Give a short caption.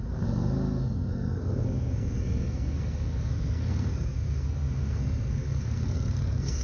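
Several police touring motorcycles running at low speed through a cone course, their engines going steadily with small throttle changes.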